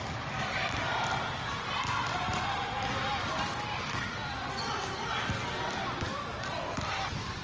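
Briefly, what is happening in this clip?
Basketballs bouncing on a hardwood gym floor: scattered single thuds at irregular intervals. Voices chatter in the background, with the echo of a large gymnasium.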